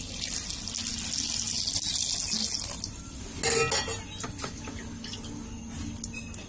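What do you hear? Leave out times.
Tap water running into a stainless steel colander of chopped vegetables as they are washed.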